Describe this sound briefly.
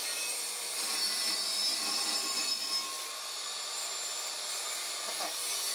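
Electric angle grinder with a cut-off wheel cutting steel, its pitch shifting as it bites.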